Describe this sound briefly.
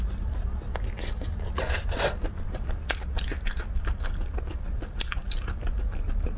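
Close-miked eating of crumb-coated fried chicken drumsticks.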